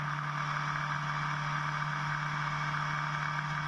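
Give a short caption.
2002 Yamaha YZF R1's inline-four engine under way, its pitch climbing.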